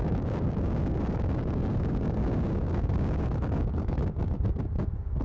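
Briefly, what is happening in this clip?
Hyundai Genesis Coupe's 3.8 V6 on a custom exhaust accelerating hard.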